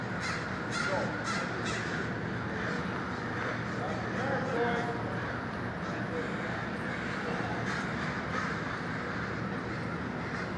Soundscapes > Urban
People running the 2025 Portland Half Marathon. Recorded near the start so everyone is still packed together, easily several thousand runners passing by.